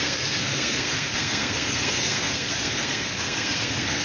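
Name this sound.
freight train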